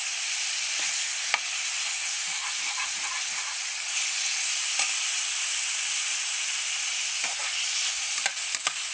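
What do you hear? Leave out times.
Shrimp, carrots and yard-long beans sizzling in oil in a frying pan, with a steady frying hiss, while a metal spatula stirs them, scraping and tapping the pan now and then in sharp clicks.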